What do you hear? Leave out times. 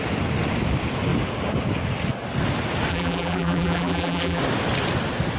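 West-monsoon wind buffeting the microphone over a choppy sea, gusting unevenly, with waves churning beneath it.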